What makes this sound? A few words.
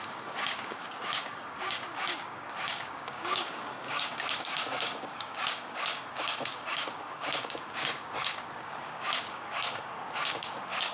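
clicks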